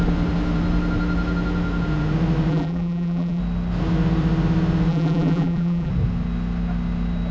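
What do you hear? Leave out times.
Heavy construction equipment engines running, a steady low drone whose character changes abruptly several times.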